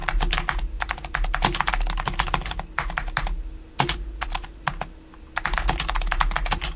Remington Rand 1550 keyboard typing sounds
Typing sounds of the keyboard module from a Remington Rand 1550 typewriter. Keyboard uses SMK vintage discrete dome switches.
keyboard, keystroke, typewriter